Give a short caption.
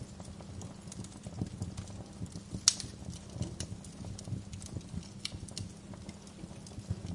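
Wood fire burning in an open fireplace: logs crackling with irregular sharp pops, a few of them louder, over a steady low rumble.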